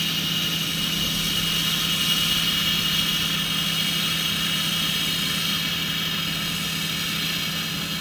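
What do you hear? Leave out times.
Vintage combine harvester running close by, a steady hum with a whirring, hissing layer over it and no change in speed.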